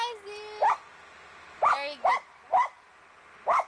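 A child's voice in a long falling whine, then a dog barking five times in short, sharp, irregularly spaced barks.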